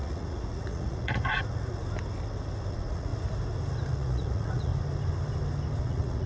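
A steady low rumble with a brief, sharp high-pitched sound just over a second in.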